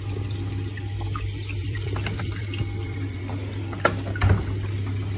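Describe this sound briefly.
Aquarium water trickling steadily from the tank's hang-on filter, over a steady low hum from the filter motor.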